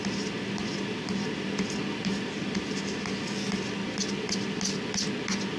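Blue glue stick rubbed back and forth over a paper template on plywood: a faint scratchy rubbing with scattered light ticks, busier about four to five and a half seconds in.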